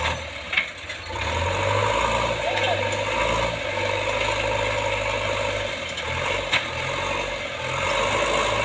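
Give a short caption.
JCB backhoe loader's diesel engine running, rising and falling in pitch and loudness as the machine works.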